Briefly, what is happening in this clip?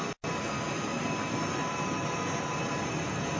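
Open-end rotor spinning machine with 600 spinning positions running at full speed: a loud, steady whir with a constant high whine.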